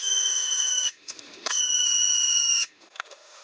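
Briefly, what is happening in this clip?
Socket wrench with a 10 mm socket spinning bolts on a car engine's fuel rail.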